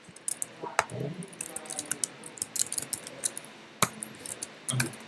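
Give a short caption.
Typing on a computer keyboard.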